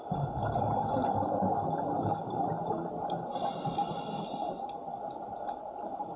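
Scuba diver breathing through a regulator underwater. A rush of exhaled bubbles rumbles for a couple of seconds, then comes a brief hiss of inhalation, with scattered sharp clicks through the second half.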